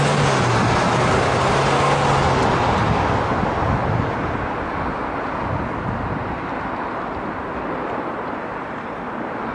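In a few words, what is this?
pickup truck engine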